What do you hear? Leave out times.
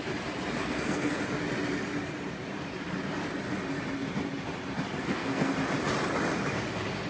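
Heritage passenger train passing close by, led by a diesel locomotive: carriage wheels clattering over the rail joints and the train rumbling past.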